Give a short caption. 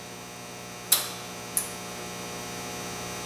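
Steady electrical mains hum.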